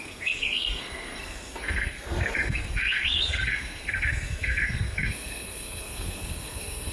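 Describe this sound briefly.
Tropical forest ambience.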